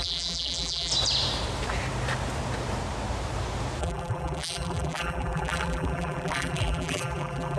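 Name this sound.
bird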